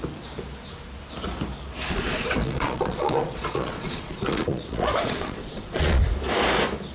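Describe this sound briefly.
Cardboard packaging handled and opened by hand: the inner box slid out of its printed sleeve with irregular scraping, rustling and knocks of cardboard, in several separate bouts.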